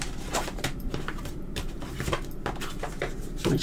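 Sheets of cardstock being sorted and handled: a run of light paper rustles and small taps as a sheet is picked out and laid down.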